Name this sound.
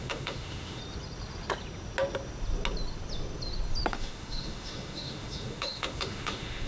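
birdsong, utensils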